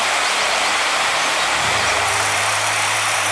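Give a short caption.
Steady rushing of a mountain stream.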